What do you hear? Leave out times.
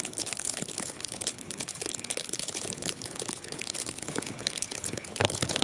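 Dense, irregular crackling and crinkling right at the microphone.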